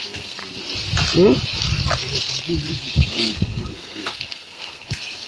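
Low, muffled men's voices and grunts in short fragments, one rising in pitch, among the rustle and sharp cracks of dense brush being pushed through, over a steady high hiss.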